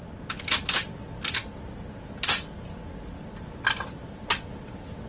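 Sharp metallic clicks and clacks of a SIG 510 (Stgw 57) rifle being handled and cleared after firing, about seven separate clicks spaced irregularly.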